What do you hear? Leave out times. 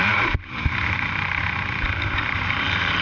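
250-class motocross bike's engine heard from the rider's helmet, revving up and falling back over and over as the throttle opens and closes, with wind rushing over the microphone.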